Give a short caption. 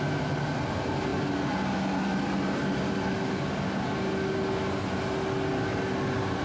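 LPG-fired annealing furnace running, its burners and combustion air blower giving a loud, steady drone with a steady hum-like tone held throughout.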